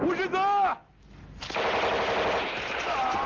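Rapid machine-gun fire, broken about half a second in by a woman's shout. The firing drops out for about half a second and starts again about one and a half seconds in.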